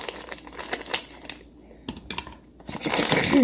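A chocolate bar's wrapper crinkling as it is snipped with scissors and then pulled open, a run of small crackles followed by a louder burst of crinkling about two and a half seconds in.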